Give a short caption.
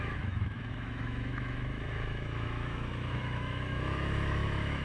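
Suzuki KingQuad 750 ATV's single-cylinder engine running as it rides a dirt trail, the revs rising and falling with the throttle. A few short knocks and rattles come from the machine going over bumps.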